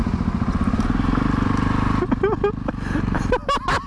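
Motorcycle engine running at low, steady revs with a rapid, even pulse as the bike rolls along a gravel track.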